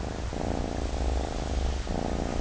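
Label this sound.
cat purr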